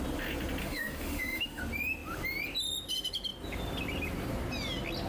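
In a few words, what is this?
magpie-robin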